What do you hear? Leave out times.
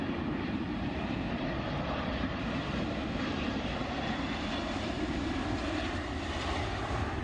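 Jet engines of a Boeing 737-800 airliner (CFM56-7B turbofans) running in a steady, loud, even roar as it passes close by on final approach and landing.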